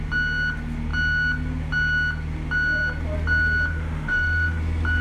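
Reversing alarm of a heavy clearing vehicle, one steady high beep a little under every second, over the low drone of its running diesel engine as it backs along the road.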